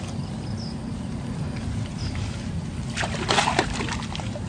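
Hands squelching and patting wet mud at the edge of a muddy pool, with a cluster of wet slaps about three and a half seconds in and another near the end.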